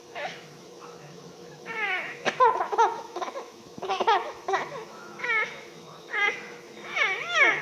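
A baby babbling in a string of short, high-pitched coos and squeals that bend up and down in pitch, about one every second.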